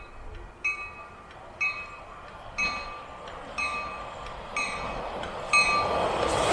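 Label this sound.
passenger train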